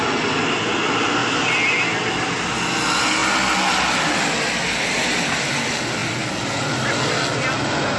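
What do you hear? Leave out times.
A pack of 358 modified dirt-track race cars lapping the oval, their small-block V8 engines running loud and continuous, rising and falling in pitch as cars pass.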